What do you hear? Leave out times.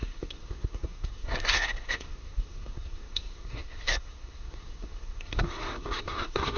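Two flat-bladed screwdrivers scraping, grating and clicking against the valve plugs of a John Beam R2020 pump head as the plugs are wiggled and pried loose.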